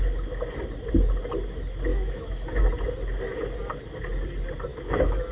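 Wind rumbling on the microphone of a small boat's deck, with choppy water lapping and splashing against its inflatable tube in uneven surges.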